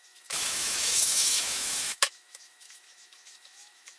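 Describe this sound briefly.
Compressed-air spray gun with a glass cup spraying glue onto a foam seat base, hissing in bursts.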